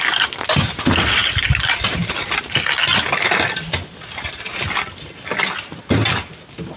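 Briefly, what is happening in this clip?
Irregular clinking, knocking and scraping of stones and sand being worked by hand during manual sand mining, with many short strikes scattered throughout.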